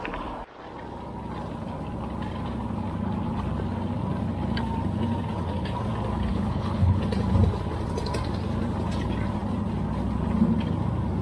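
Steady low rumble of riding a small electric two-wheeler over a stone-paved lane: tyre noise and air moving over the microphone. It drops out briefly just under half a second in, then builds gradually, with a few louder bumps later on.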